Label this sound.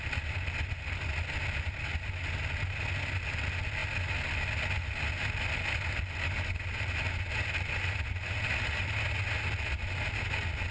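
car engine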